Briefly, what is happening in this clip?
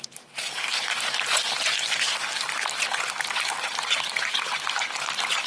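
Wire balloon whisk beating egg yolks and sugar in a glass bowl, the wires scraping and clicking against the glass. It starts with a few light taps.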